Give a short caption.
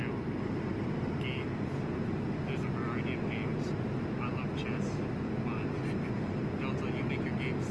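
Steady cabin noise of an Airbus A220-100 airliner in cruise, the rush of airflow and its two Pratt & Whitney PW1524G geared turbofans. Faint voices of other passengers come and go.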